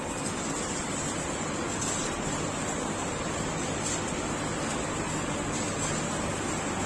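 Multi-block wire-drawing machine running: a steady, loud mechanical noise with a constant high whine above it.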